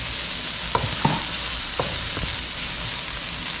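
Grated ginger and garlic sizzling in hot oil in a nonstick wok: a steady, even hiss as they are stirred with a wooden spoon, with a few faint knocks of the spoon about one and two seconds in.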